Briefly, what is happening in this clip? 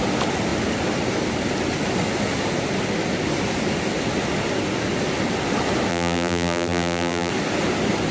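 Steady rush of fast-flowing river water, an even noise with no letup.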